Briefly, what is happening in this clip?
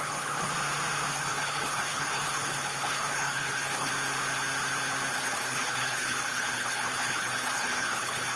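Motorcycle engine running at a steady cruise under loud rushing wind and road noise.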